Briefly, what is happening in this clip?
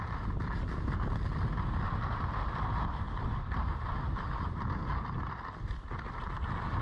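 Skis hissing and scraping on groomed snow during a downhill run, swelling and fading with the turns, under a steady low rumble of wind buffeting the camera microphone.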